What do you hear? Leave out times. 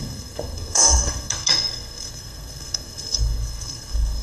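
Steel spoon clinking against a glass mixing bowl while scooping puffed-rice bhel out onto a paper plate: a few sharp, briefly ringing clinks.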